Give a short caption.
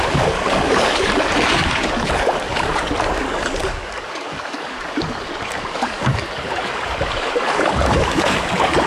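Fast, muddy river water rushing and splashing in riffles around a kayak, with paddle splashes.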